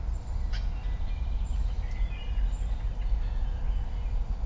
9:00 dog, frog, crows and other birds